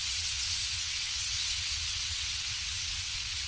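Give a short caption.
Steady, even hiss of a vast flock of common starlings, thousands of calls merged into one continuous noise, with a low rumble underneath.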